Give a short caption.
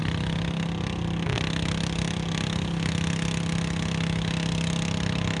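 Small garden tractor engine running under load at a steady speed as it pulls a weight-transfer sled along a dirt pulling track, growing slowly louder as it approaches.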